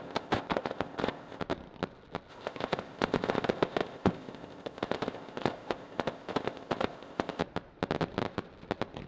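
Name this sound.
fireworks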